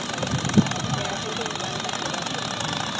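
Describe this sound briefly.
Brushed electric motor and gear drive of a small RC-car-based robot whirring steadily with a fast, even buzz as it drives up to a traffic cone.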